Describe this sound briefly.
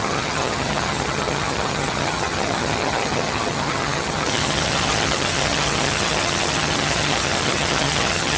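Kapuzbaşı waterfall's water falling and crashing, a steady, dense rushing noise with no breaks.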